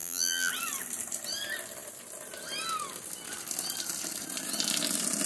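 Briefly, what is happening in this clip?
Soaked young kittens meowing over and over in short, high-pitched calls that rise and fall, in two runs.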